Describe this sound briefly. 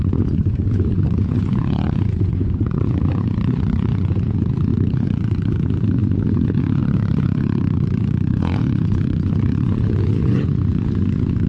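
Small single-cylinder four-stroke pit bike engine running under throttle, its note rising and falling as the rider works the throttle.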